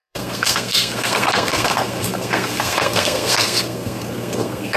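Paper being handled and crinkled in a child's hands: a quick, irregular string of crackles and rustles, with one last crackle near the end.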